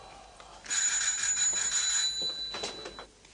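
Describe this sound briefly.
Telephone ringing.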